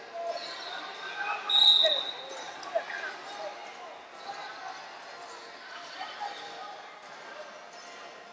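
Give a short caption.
Wrestling shoes squeaking on the mat as two wrestlers scramble.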